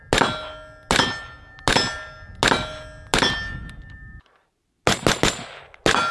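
Suppressed 5.56 AR-15 rifle firing through a B&T SRBS 556 suppressor, each shot followed by the clang and ring of a struck steel target. Five shots come at an even pace, about one every three-quarters of a second. After a short pause, a quicker string of about five more follows.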